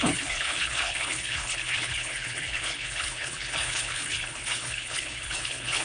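Red ground meat sizzling steadily in hot oil in a nonstick frying pan, the sizzle starting loud as the meat goes into the pan and pressed down with a wooden spatula.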